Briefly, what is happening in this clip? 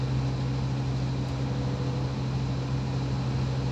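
Scania OmniCity single-deck bus's diesel engine running steadily, a constant low drone with a few steady tones, heard from inside the passenger saloon.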